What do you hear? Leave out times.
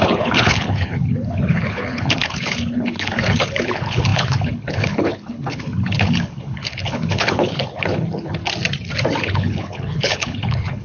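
Wet gill net being hauled by hand over the side of a small boat, water trickling and splashing off the mesh, with irregular small knocks and clatter against the hull.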